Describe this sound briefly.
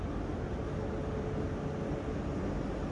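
City street traffic with a steady low rumble and hum.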